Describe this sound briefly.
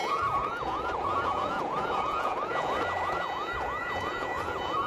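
Emergency-vehicle siren in yelp mode: a rising wind-up tone.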